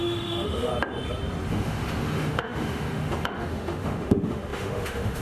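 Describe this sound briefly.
A wooden rolling pin knocking a few times on a stone counter as stuffed dough is rolled out. Steady street traffic noise runs underneath.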